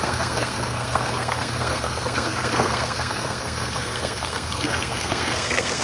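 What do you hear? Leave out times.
Hot tub jets running: water churning and bubbling over a steady low hum from the jet pump.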